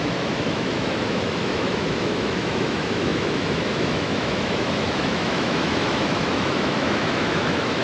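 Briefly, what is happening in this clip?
Steady roar of the Iguazu Falls.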